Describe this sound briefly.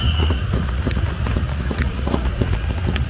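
Fireworks display: rapid bangs and crackles over a steady low rumble.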